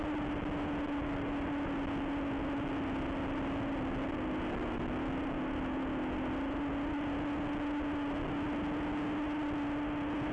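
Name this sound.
quadcopter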